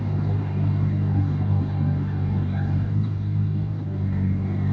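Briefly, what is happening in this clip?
Komatsu bulldozer's diesel engine running steadily.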